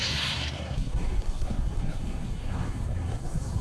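Wind buffeting the microphone, a steady low rumble that grows stronger about a second in. A short, thin hiss is heard in the first second.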